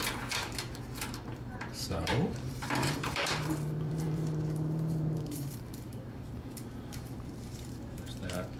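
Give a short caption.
Artificial flower stems being handled and set down on a wooden worktable: scattered sharp clicks and short rustles.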